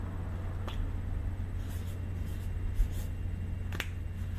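Red felt-tip marker drawing on a paper lyric sheet: a few sharp taps and clicks, the strongest at the start and about four seconds in, with faint scratchy strokes between them, over a low steady hum.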